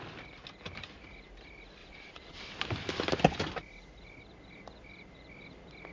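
Crickets chirping in a steady, even rhythm, about two to three chirps a second. About two and a half seconds in comes a brief rustling with a few sharp clicks.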